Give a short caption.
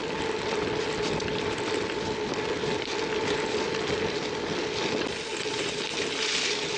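Gravel bike rolling over a rough dirt-and-gravel track: tyre crunch and bike rattle as a steady noise, with a steady hum underneath.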